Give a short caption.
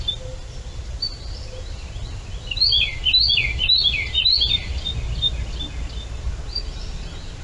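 A songbird singing faintly.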